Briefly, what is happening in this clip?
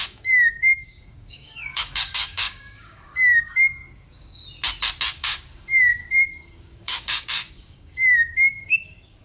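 White-rumped shama singing.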